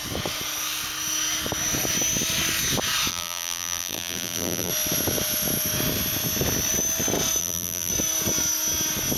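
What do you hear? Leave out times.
Align T-Rex 550 electric RC helicopter in flight: a high motor-and-gear whine over the steady chop of the rotor blades. Its pitch and loudness sweep up and down as it manoeuvres.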